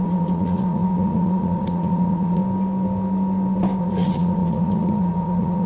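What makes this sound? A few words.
hum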